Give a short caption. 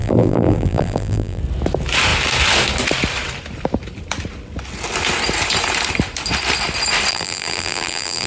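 Honey-coated puffed wheat cereal poured from its plastic bag into a ceramic bowl: a dry rattling patter in three pours.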